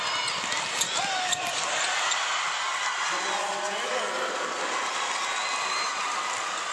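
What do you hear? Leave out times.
Basketball game sound on a hardwood court: the ball bouncing and players moving, over steady arena crowd noise with voices.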